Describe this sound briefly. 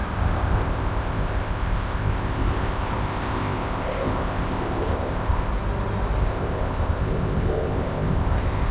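Steady low rumble of heavy road traffic.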